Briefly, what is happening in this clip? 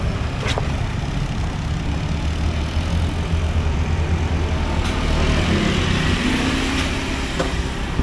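Street traffic.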